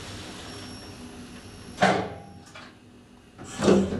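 KONE traction elevator car coming to a stop: the low ride noise fades, a sharp mechanical clunk comes about two seconds in, and after a brief near-quiet a second clunk and rising noise near the end as the door operator starts to open the car doors.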